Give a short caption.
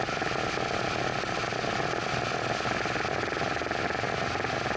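Evinrude outboard motor running steadily at speed under load, towing a kneeboarder, with water rushing in the churning wake behind it.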